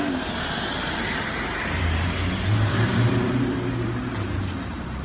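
Street traffic noise, with a car engine running at low revs as a steady low hum that comes in about two seconds in and eases off a couple of seconds later.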